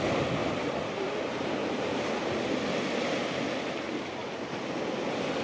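Sea surf washing steadily onto the shore, with wind buffeting the microphone.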